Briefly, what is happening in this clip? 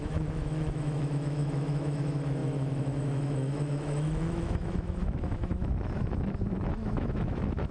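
DJI Phantom quadcopter's electric motors and propellers buzzing close to the on-board camera, their pitch swelling up and down as the drone flies. A rushing hiss and a thin, steady high whine sit underneath.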